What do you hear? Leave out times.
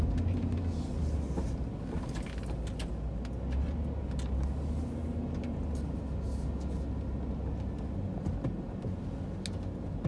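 Car heard from inside the cabin while driving slowly.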